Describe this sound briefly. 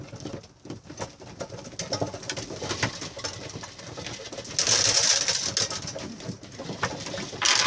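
Homing pigeons cooing in a small loft, broken by several loud rustling bursts.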